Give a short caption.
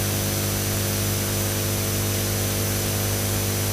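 Steady electrical mains hum with a thin high whine and hiss, unchanging throughout: the background noise of an old film or tape transfer, with no sound of the machinery shown.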